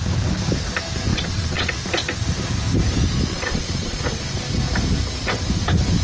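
Scattered small metallic clicks and taps as bumper bolts are turned in by hand, over a steady background hiss.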